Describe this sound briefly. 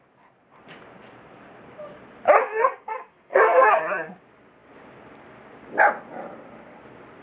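Husky puppy vocalizing in several short bursts of yips and barks with wavering, howl-like husky 'talking'.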